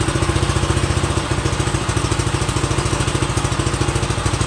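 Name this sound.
small engine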